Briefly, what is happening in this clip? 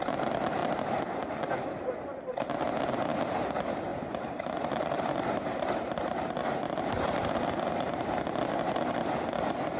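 Daytime fireworks going off in rapid, continuous succession close to the ground.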